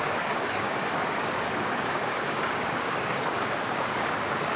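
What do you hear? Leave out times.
Small mountain creek rushing and splashing over rocks in a little cascade, a steady even rush of water.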